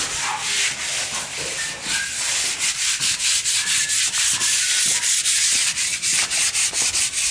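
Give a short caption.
Hand sanding on a wall.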